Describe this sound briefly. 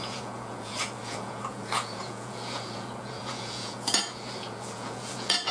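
Chopsticks clicking and scraping against a plate of food, with close-up chewing sounds of someone eating.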